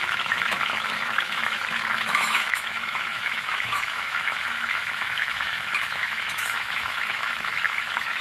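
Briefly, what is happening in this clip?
Curry leaves, cumin and mustard seeds sizzling and crackling in hot oil in a kadhai.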